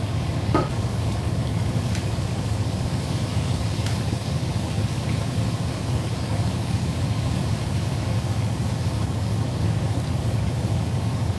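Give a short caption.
Flour-coated chicken pieces deep-frying in hot oil in a stainless steel wok: a steady sizzle and bubbling over a steady low hum.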